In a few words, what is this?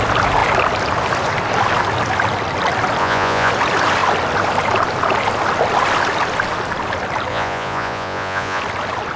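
rain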